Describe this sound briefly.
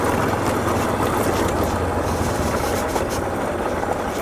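Motorcycle engine running steadily at low speed over a rocky dirt road, under a constant rushing noise and scattered small clicks and rattles from loose stones.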